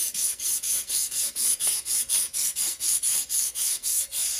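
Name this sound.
sandpaper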